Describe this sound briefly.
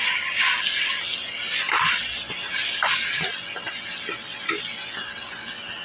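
A wooden spatula scrapes and taps against a wok as a chicken and vegetable stir-fry is stirred, over a steady sizzle of frying.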